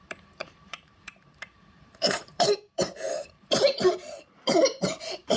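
A few faint clicks, then a girl coughing repeatedly, about eight short coughs in the second half, acted out as a doll choking on a cookie.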